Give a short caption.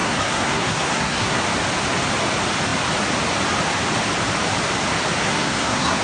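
Water rushing over a waterfall's broad, shallow rock cascades: a steady, even rush.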